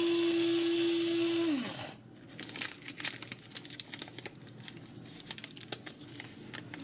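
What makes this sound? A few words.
coffee grinder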